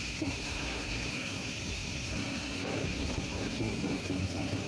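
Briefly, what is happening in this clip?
Chicken breast strips sizzling in hot oil in a frying pan over a high gas flame, steady throughout, with a metal spatula scraping and stirring them around the pan in small clicks.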